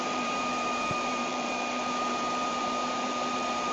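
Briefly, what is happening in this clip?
A hair dryer blowing steadily while a puppy barks and yaps at it several times.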